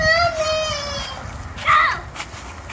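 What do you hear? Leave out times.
Children's voices at a playground, faint and indistinct.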